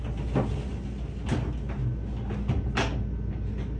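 Sliding glass shower door panels being slid along their track, a low rolling rumble with three light knocks as the panels meet or catch.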